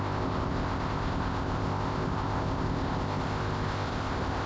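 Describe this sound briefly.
Steady road noise of a car driving at highway speed: tyre hiss, engine and wind rumble.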